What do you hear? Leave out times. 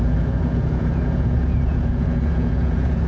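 A small truck's engine running steadily on the road.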